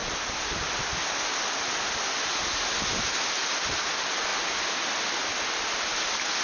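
Steady, even rushing hiss of wind and surf on an open seashore.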